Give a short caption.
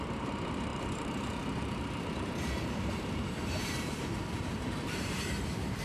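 HO-scale model freight train running on the layout's track: a steady rumble with the clicking of wheels over rail joints.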